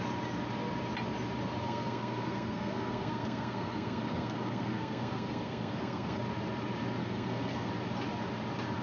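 Steady sizzle of batter pancakes (jeon) frying in oiled pans, over a steady low hum, with one light click about half a second in.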